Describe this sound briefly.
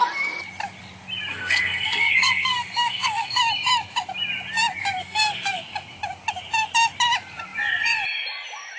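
Domestic fowl calling.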